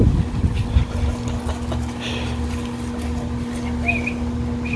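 Corgi and miniature schnauzer puppies play-wrestling, with a short scuffle at the start and a couple of brief high squeaks near the end, over a steady low hum.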